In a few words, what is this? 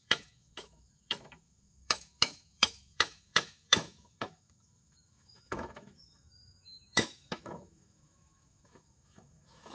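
knocking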